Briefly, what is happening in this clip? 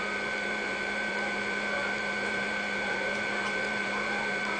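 IBM PS/2 P70 portable computer running: a steady machine hum with a constant low tone and two faint high-pitched whines.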